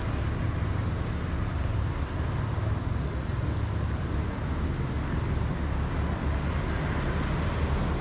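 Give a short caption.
Steady street traffic noise from motorbikes and cars passing on the road, with a constant low rumble.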